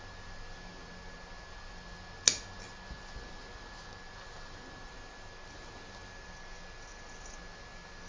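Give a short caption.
Fabric scissors snipping faintly through layers of fabric and mesh stabiliser while trimming a seam allowance, over a steady low hiss.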